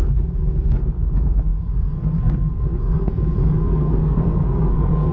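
Wind rushing over a bike-mounted GoPro Hero5 Session and road rumble from a road bike riding at about 40 km/h, a loud steady rumble. A few faint clicks come through in the first half.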